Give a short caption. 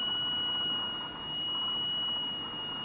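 Heathkit HW-22A transceiver's function switch clicks into the tune position, and a steady high-pitched whine drops slightly in pitch as the transmitter keys up into a dummy load.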